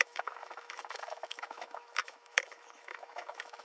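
Small scissors snipping through black paper, with paper rustling and a few sharper snips, about two seconds in and just after.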